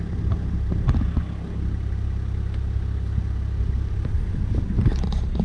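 Toyota 80 Series Land Cruiser engine idling steadily while the truck sits bogged to the bonnet in thick mud, with a few light knocks about a second in and again near the end.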